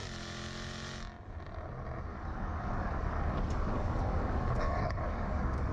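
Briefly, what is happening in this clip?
Exhaust note of a 2017 Jaguar F-Type SVR's 5.0-litre supercharged V8 on the move, climbing in pitch under acceleration and dropping at each upshift of its eight-speed automatic.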